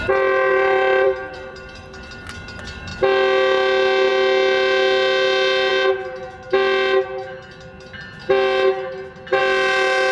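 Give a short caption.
Horn of an approaching Metrolink diesel locomotive sounding the grade-crossing signal: two long blasts, a short one.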